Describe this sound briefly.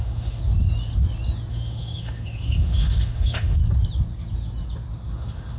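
Serama bantam chicks peeping.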